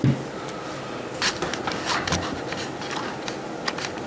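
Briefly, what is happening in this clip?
Handling noise as test leads and the carburettor's electric choke wiring are handled.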